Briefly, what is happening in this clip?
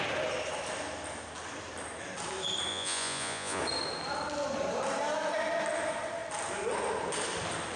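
Table tennis ball clicking off bats and the table during play, with voices talking in the background.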